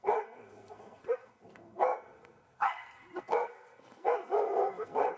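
Hunting dog barking over and over, about one or two barks a second, with the barks coming closer together in the second half.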